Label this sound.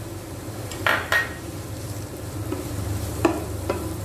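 spatula stirring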